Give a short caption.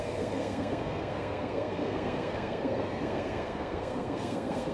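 Passenger train hauled by two diesel locomotives, an LDE2100 and a NoHAB, passing close by.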